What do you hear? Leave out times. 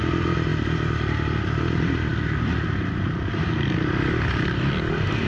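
ATV (quad) engine running steadily under way on a dirt trail, its pitch wavering slightly with the throttle.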